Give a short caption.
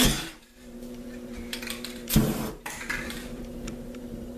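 Ignited spray-paint fumes burning out on a canvas.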